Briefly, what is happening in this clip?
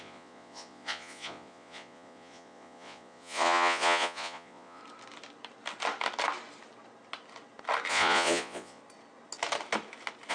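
Head of cabbage being cut with a kitchen knife on a plastic cutting board.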